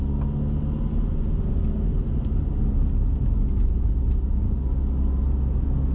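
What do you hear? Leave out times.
Car driving.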